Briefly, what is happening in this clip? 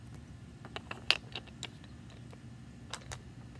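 Scattered light clicks and taps as the hone rods of a Lansky knife-sharpening kit are fitted into the holes of its wooden storage block.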